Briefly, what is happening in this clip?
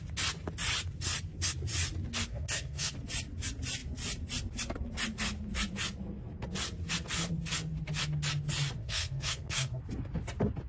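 Gas string trimmer running steadily as it cuts dry, overgrown grass.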